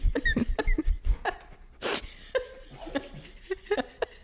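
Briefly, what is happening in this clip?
Stifled, breathless laughter.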